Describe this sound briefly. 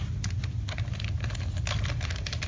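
Irregular small clicks and rustles of objects being handled right against the microphone, over a steady low hum.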